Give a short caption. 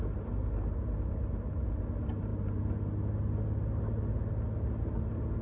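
Chevrolet Corvair's rear-mounted air-cooled flat-six engine running steadily under way, with a low rumble of engine and road noise, heard from inside the cabin.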